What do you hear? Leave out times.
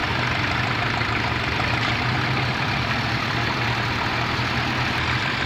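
Vintage grey Ferguson tractor's engine running steadily under load as it pulls a mounted plough through stubble.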